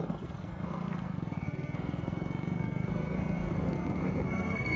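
Royal Enfield Bullet single-cylinder four-stroke engine running at a steady cruise, its exhaust beat coming in quick, even pulses.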